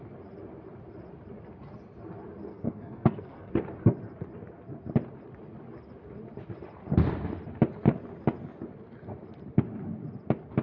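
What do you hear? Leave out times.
Firecrackers bursting one after another at uneven intervals.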